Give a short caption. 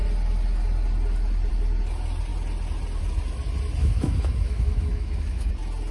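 Car engine rumbling at low speed.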